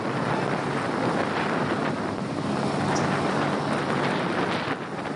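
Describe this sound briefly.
Wind rushing over the phone's microphone with road and engine noise from a moving motorcycle, loud and steady.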